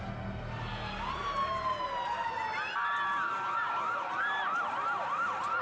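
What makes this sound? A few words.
siren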